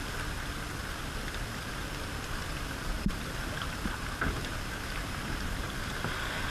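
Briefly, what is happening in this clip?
Boat under way with its Evinrude 200 outboard running: a steady wash of water and motor noise.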